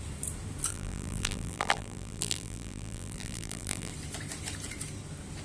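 Irregular light clicks and taps, a few spaced ones at first and then a quicker run of them around the middle, over a steady low hum.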